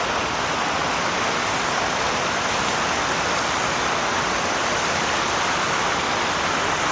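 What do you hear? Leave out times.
Steady rushing hiss of fountain jets spraying up from a lake and splashing back onto the water, holding an even level throughout.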